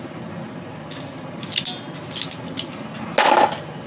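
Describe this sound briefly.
Brass 7.62x25mm Tokarev cases clinking and the hand priming tool clicking as cases are primed one after another with CCI 500 primer strips.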